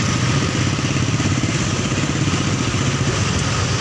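Motorcycle engine running steadily on the move, with wind and road rush.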